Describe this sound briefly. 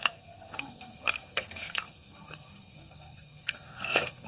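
Close-up wet chewing and lip-smacking of a mouthful of potato-stuffed aloo paratha, in short irregular clicks.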